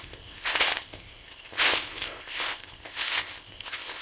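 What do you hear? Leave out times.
Footsteps pushing through forest undergrowth, brush and leaf litter crunching and swishing with each stride at a walking pace.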